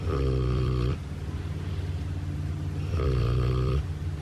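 A sleeping pig, a boar, snoring: two deep, drawn-out snores about three seconds apart, each just under a second long.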